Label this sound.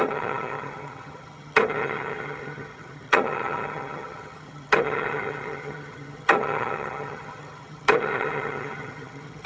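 ringing strike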